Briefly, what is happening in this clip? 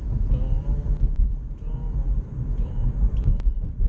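Steady low rumble of road and engine noise inside a moving car's cabin.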